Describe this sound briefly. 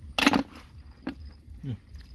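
Hands rummaging and splashing in shallow flowing stream water while picking up snails.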